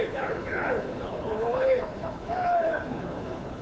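Speech: voices talking, the words not made out.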